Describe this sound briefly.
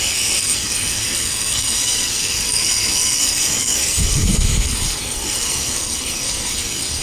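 Amtrak passenger train standing at a station platform, its GE Genesis diesel locomotive running with a steady low rumble under a constant high hiss.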